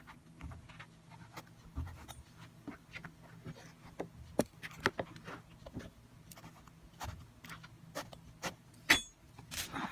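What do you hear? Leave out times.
Kitchen knife slicing eggplant on a cutting board: irregular knocks of the blade on the board and handling of the pieces.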